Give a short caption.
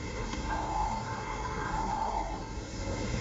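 Tomcats caterwauling in a standoff.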